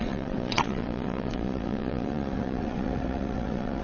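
Steady mechanical hum of a kitchen appliance, with one short click just under a second in.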